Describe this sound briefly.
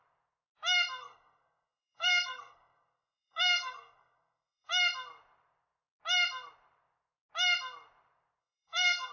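Peacock calling.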